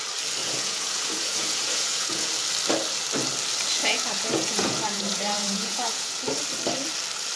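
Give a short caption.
Meat and onions sizzling in a hot pot for pilau, with a spoon stirring and knocking against the pot every so often.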